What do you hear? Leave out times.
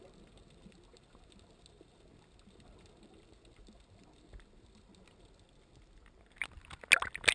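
Underwater sound through a GoPro camera housing while snorkeling: low, muffled water noise with faint clicks.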